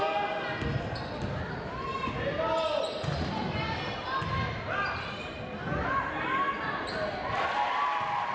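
Basketball dribbling on a gym's hardwood floor, with players and spectators calling out throughout, in a large echoing gymnasium.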